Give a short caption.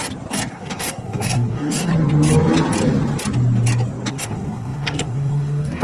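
Ratchet chain binder being cranked to tighten a tie-down chain.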